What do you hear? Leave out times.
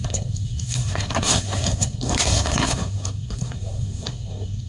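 Paper rustling and crinkling in irregular strokes as a folded instruction sheet is handled and unfolded, over a faint steady low hum.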